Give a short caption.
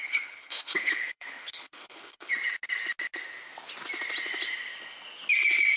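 Birdsong.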